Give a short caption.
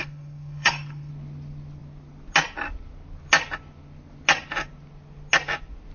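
Kitchen knife slicing through food and knocking on a cutting board.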